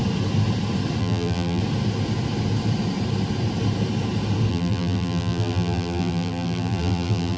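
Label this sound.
fan noise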